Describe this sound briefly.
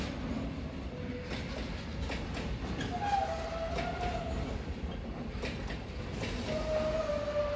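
Container freight train's wagons rolling past: a steady low rumble with clicking of the wheels over rail joints, and about a dozen short squeals from the wheels scattered through it.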